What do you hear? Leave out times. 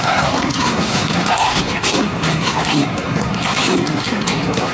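Close-up eating sounds: chewing and mouth smacks on cooked sheep's head meat, with disposable plastic gloves crinkling as the meat is pulled apart by hand. The sound is a run of irregular wet clicks and rustles.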